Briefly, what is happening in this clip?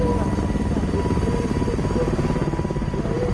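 Mi-26 heavy-lift helicopter running on the ground with its eight-blade main rotor turning: a fast, steady rotor chop under the steady high whine of its turbine engines.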